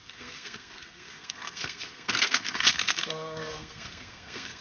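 Paper-banded bundles of 500-lei banknotes rustling and crinkling as they are handled and laid out on a car-boot mat. There is a louder rustle about halfway through, then a short steady tone lasting about half a second.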